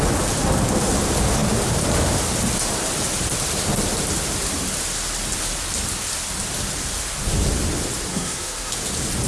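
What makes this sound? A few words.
thunderstorm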